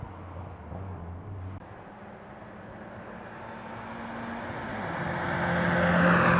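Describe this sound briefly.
Rally car BMW E36 318is with its four-cylinder engine, passing close at speed.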